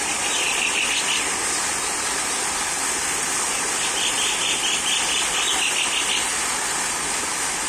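Two bursts of rapid, evenly pulsed high chirping from an unseen animal, at about six chirps a second: a short one about half a second in and a longer one from about four to nearly six and a half seconds in. Under them runs a steady rushing background noise.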